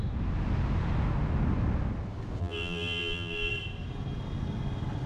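Street traffic with a low rumble, then a vehicle horn honks for about a second around three seconds in.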